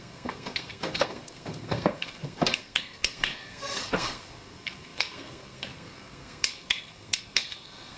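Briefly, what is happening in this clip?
Sharp metallic clicks and clinks of a torque wrench and socket on the oil pump's mounting bolts as they are torqued down.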